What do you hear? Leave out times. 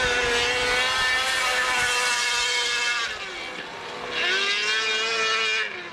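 600cc micro sprint cars running on the dirt oval, their high-revving motorcycle engines passing in turn.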